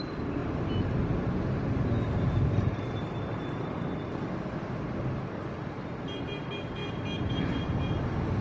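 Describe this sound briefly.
Komatsu PC200 hydraulic excavator's diesel engine running steadily under load as it digs and loads soil into a dump truck.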